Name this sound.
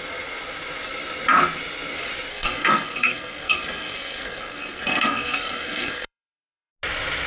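frying food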